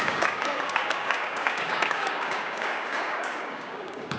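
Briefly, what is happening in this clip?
Basketballs bouncing on a hardwood gym floor amid unclear shouting from players and spectators, echoing in the gym.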